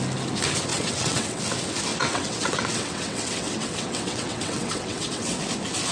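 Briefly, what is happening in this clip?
Gloved hands working marinade into raw pork chops in a stainless steel bowl: plastic gloves crinkling and meat squishing, with small clicks and two sharp knocks on the bowl.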